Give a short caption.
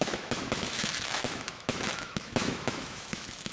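Svea Fireworks consumer fireworks going off in quick succession: shots launching and shells bursting overhead, a dense run of bangs and crackles with a few short pauses.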